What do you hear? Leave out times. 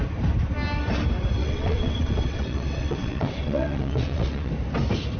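Express train coaches rolling slowly over yard tracks and points, heard from the open coach door.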